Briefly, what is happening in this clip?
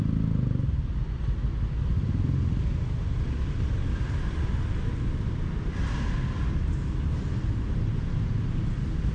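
Honda motorcycle's engine running with road noise as it rides slowly through traffic.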